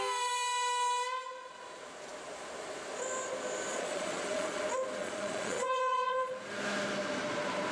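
Horn of a Freightliner Class 86 electric locomotive: a loud two-note blast, low then high, ending about a second in, and a second, shorter blast about five and a half seconds in. Between and after the blasts, the wheel and rail noise of the locomotives and container wagons rises as they run past.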